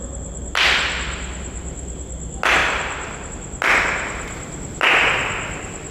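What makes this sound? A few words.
cracks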